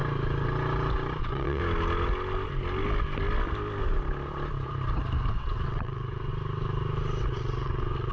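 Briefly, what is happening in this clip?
Pit bike engine running while being ridden, its pitch rising and falling as the throttle opens and closes. Short knocks and rattles come from the bike over the rough track.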